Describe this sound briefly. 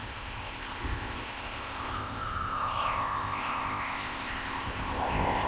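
Road traffic passing on wet pavement.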